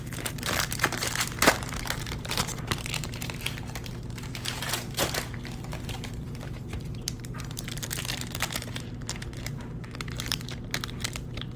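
Foil trading-card pack wrappers crinkling and crackling as hands open packs and handle the cards, busiest in the first half. A steady low hum runs underneath.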